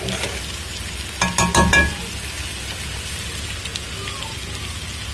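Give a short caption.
Two eggs frying in oil in a steel pot, sizzling steadily, while a metal spoon scrapes and clinks against the pot.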